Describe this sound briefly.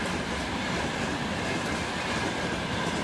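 Freight train of open-top gondola wagons rolling steadily past at close range: continuous wheel rumble and clickety-clack over the rail joints, with a thin high whine from the wheels throughout.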